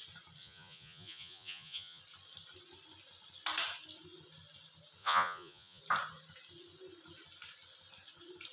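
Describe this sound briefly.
Chicken pieces deep-frying in a kadai of hot oil, a steady sizzling hiss.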